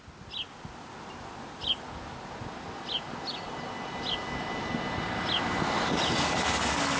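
Dutch level-crossing warning bells start up about one and a half seconds in, heard as a steady high ringing with a second tone joining shortly after, as the crossing activates. Beneath them a rushing noise grows steadily louder, like an approaching vehicle, and a bird chirps about once a second.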